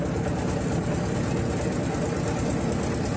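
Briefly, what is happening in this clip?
Engine of a wooden river motor boat running steadily, with a fast, even low throb.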